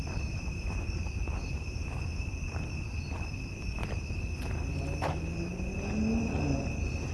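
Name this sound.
insects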